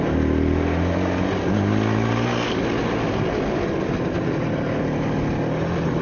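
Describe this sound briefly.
IZh Jupiter-3 motorcycle's two-stroke twin engine running at steady riding revs on a dirt field track.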